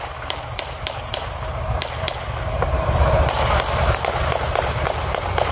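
Irregular small-arms gunfire: single shots and short strings of cracks, some sharper and some fainter, spaced unevenly, over a low rumble that grows from about halfway through.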